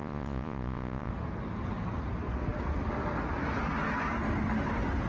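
Steady low rumble of vehicle or engine noise, with a hiss that swells about two and a half seconds in and eases near the end.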